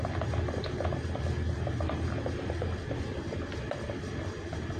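Thick, freshly cooked condensed milk pouring in a slow stream from a pot into a glass bowl, a soft scatter of small liquid plops and pops, with one sharper click about four seconds in.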